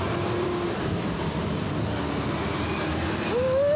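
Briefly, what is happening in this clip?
Road traffic noise heard while cycling.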